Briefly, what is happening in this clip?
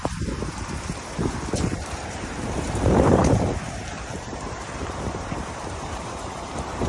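Gusty wind buffeting the phone's microphone, a rough low rumble that comes and goes.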